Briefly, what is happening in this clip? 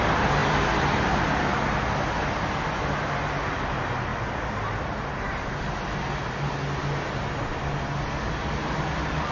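City street traffic in the rain: a steady hiss of tyres on wet road over a low engine rumble, swelling and easing slowly as vehicles pass.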